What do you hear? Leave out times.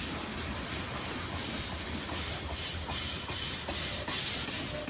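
Freight train of tank cars rolling past: a steady rumble of steel wheels on the rails, with wheels clicking over the rail joints.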